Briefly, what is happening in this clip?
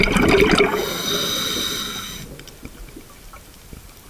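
Scuba diver breathing through a regulator.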